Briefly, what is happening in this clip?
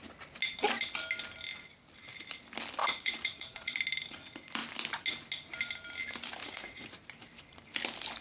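Hands kneading and squeezing a thick metallic slime full of foam beads.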